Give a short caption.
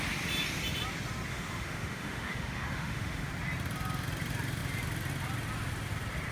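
Dense motorbike and car traffic with a steady engine and road rumble and the voices of a crowd.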